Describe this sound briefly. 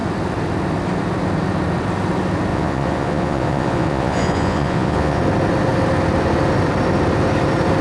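Steady mechanical rumble of a Liebherr LTM 1800 mobile crane working a lift, growing slightly louder.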